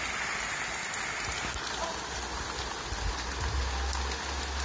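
Heavy rain pouring steadily, with scattered drop ticks and a low rumble that comes in about three seconds in.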